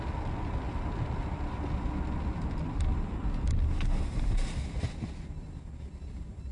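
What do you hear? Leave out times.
Dashcam audio of a truck-and-car collision: steady road noise.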